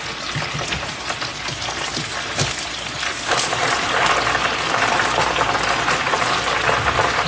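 Unbreaded chicken wings deep-frying in a pot of oil: a steady crackling sizzle that grows louder a little before the middle, with a single sharp click near the middle.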